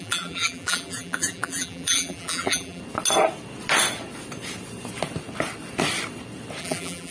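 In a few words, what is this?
spoon and bowl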